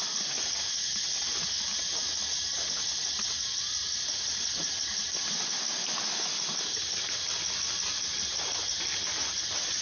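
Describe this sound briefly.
Steady high-pitched drone of insects, with a fine pulsing texture, and scattered faint clicks and rustles.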